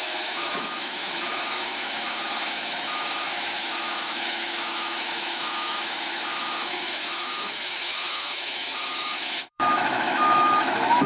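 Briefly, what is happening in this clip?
Garbage truck's backup alarm beeping steadily at an even rate, over a constant rushing noise from the truck.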